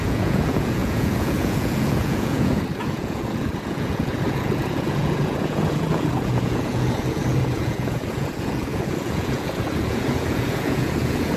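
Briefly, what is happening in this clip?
Busy street traffic heard from a moving motorcycle: a steady mix of motorcycle and car engines and road noise.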